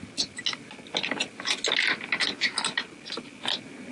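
Small scissors snipping through a plastic toy pouch, with faint, scattered crinkling of the plastic as it is handled.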